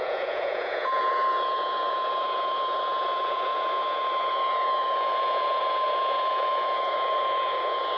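NOAA Weather Radio 1050 Hz alert tone played through a RadioShack weather radio's speaker as part of the required weekly test. It is one steady single-pitched tone that starts about a second in and holds for roughly nine seconds, over a constant hiss of radio static.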